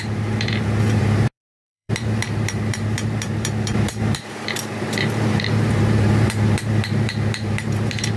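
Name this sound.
hammer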